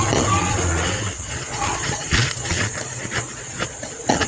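Rice flour poured from a bowl into a plastic basin: a faint, soft rustle with a few light taps of the bowl, about three in all.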